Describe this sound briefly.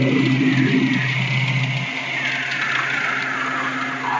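Tracked armoured vehicles (Bradley Fighting Vehicles) rolling past at low speed.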